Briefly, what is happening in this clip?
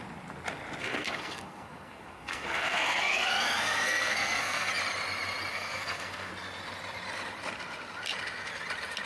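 Battery-powered toy-grade RC buggy's electric motor and drivetrain whining, rising and falling in pitch again and again as it speeds up, slows and spins.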